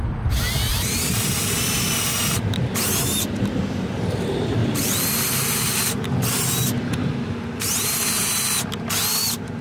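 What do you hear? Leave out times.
Cordless drill boring pilot holes into a wooden gate post in several short bursts.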